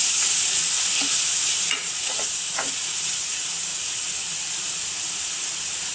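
Chopped onions, green chilli and ginger-garlic sizzling in hot coconut oil in a nonstick pan while a spatula stirs them. A sharp tap of the spatula against the pan about two seconds in, with a few lighter knocks around it; the sizzle eases slightly in the second half.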